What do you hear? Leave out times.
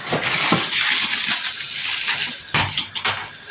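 Plastic bubble wrap crinkling and rustling as hands unwrap a packed part.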